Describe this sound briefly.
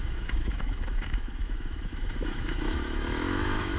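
Enduro dirt bike engine ridden hard on a trail, revving up and falling back over and over as the rider works the throttle. Frequent clattering knocks from the bike bouncing over rough ground come with it.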